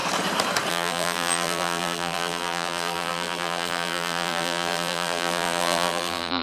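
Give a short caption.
HO-scale Märklin model trains running on a layout: a steady, fine, rapid clatter of wheels over the rails.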